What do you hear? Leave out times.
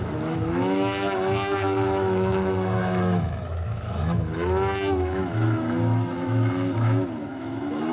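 Engine and propeller of a large radio-controlled Extra 330SC aerobatic model plane in flight.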